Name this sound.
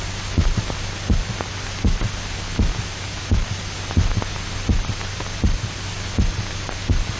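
heartbeat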